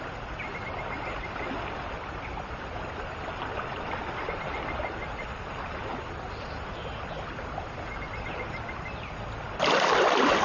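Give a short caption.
Steady flow of a shallow river.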